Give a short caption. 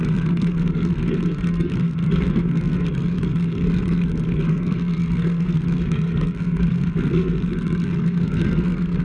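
Steady wind and road rumble on a bike-mounted GoPro while riding a road bike, heard as a constant low drone.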